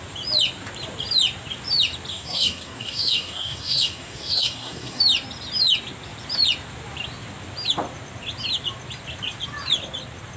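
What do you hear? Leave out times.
Chicks peeping continuously.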